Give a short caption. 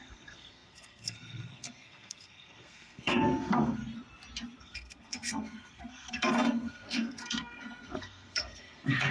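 Metal clinks and knocks of brass gas fittings, pipe and spanners being handled while a gas fryer's control valve is refitted. A series of separate short strikes.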